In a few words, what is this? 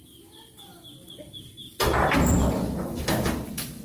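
dump truck bed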